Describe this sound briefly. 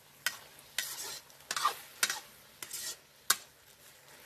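Steel ladle scraping and knocking against an iron kadai while the thick chilli paneer in it sizzles.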